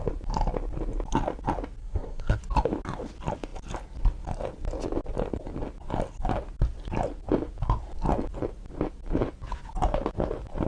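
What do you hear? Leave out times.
Close-up crunching and chewing of a white chalk block, bitten off in pieces.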